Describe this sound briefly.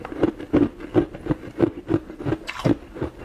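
Hard ice cubes being bitten and chewed, close to a clip-on microphone: a rapid, unbroken run of sharp crunching cracks.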